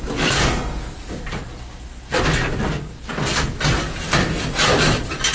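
A 2-by-2 parabolic retrofit light frame knocking and scraping against the suspended ceiling grid as it is worked into place by hand: irregular knocks and rattles with scraping between, the loudest about half a second in.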